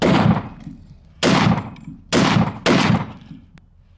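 Rifle fired four single shots, about a second apart at first and coming quicker toward the end, each report trailing off in a long echo.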